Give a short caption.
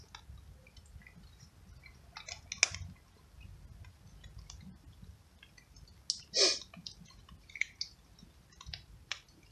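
Cat crunching dry kibble: irregular small clicks and crunches.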